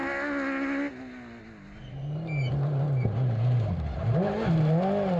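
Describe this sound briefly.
Off-road rally buggy engines at high revs, the pitch climbing and dropping back repeatedly through gear changes. This comes as a string of separate passes cut one after another.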